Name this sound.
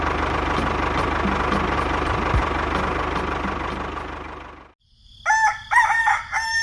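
toy motor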